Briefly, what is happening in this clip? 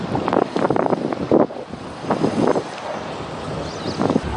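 Wind buffeting the microphone in uneven gusts.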